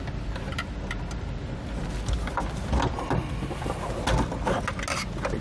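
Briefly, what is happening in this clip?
Plastic clips and trim of a pickup's overhead console clicking and knocking as the tabs are pushed in with a screwdriver and the console is pulled down from the headliner.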